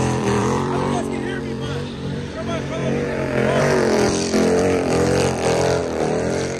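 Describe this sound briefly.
Car engine revving hard, its pitch climbing and falling again and again, with tire squeal as a car spins donuts and burns its tires into a cloud of smoke.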